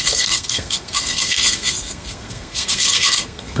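Paintbrush scrubbing through acrylic paint on a palette as colours are mixed: faint, repeated rubbing strokes.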